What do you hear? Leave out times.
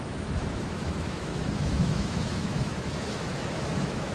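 Thunderstorm.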